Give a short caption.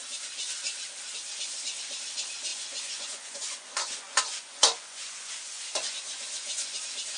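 Noodles sizzling in a wok over a high gas flame, with a metal ladle scraping and striking the wok in sharp, irregular clacks as they are stir-fried.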